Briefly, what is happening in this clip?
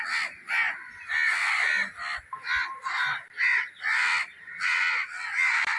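A flock of crows cawing, many harsh calls overlapping one after another with hardly a break.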